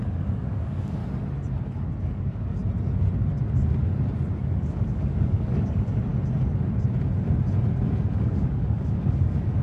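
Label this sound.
car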